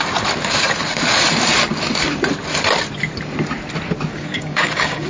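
Handling noise from an MSR Dragonfly camp stove and its fuel bottle being set up: a couple of seconds of rustling, then two sharp clicks about two seconds apart.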